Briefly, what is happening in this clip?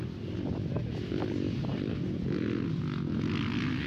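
Motocross bike engines revving, their pitch rising and falling again and again as the bikes accelerate and ease off, several overlapping.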